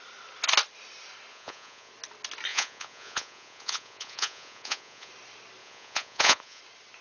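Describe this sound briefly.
Irregular sharp clicks and taps.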